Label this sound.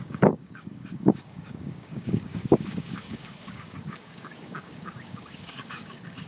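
dog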